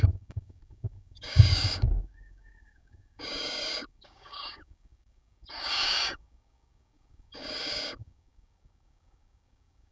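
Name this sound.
barn owl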